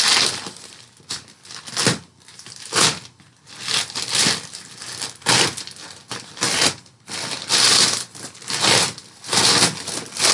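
A large postal bag being handled and opened, its packaging crinkling and rustling in irregular bursts, with a few sharper, shorter rustles.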